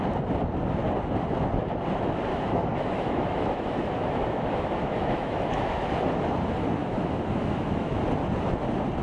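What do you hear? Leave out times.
Steady rush of wind over the microphone mixed with tyre rumble and rattling from a downhill mountain bike descending a dirt trail at speed.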